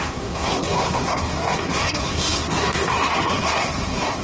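Kitchen knife slicing through a rolled sheet of fresh pasta dough into tagliatelle strips: a series of faint, short scraping strokes.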